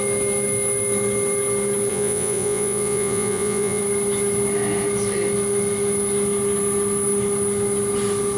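Steady machine hum with several fixed tones from the water-therapy tank's running equipment.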